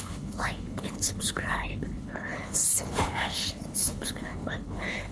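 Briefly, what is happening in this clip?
A boy whispering close to the microphone in short breathy phrases with pauses.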